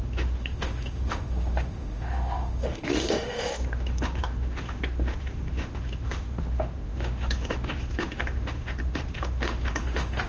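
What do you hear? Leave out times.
Close-miked chewing of spoonfuls of rice soaked in leftover ramen broth, with a metal spoon clinking against the dishes now and then.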